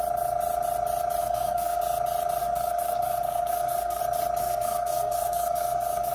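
A small airbrush compressor runs steadily while an airbrush sprays a light dusting of paint: an even hum under a fast, regularly pulsing hiss of air.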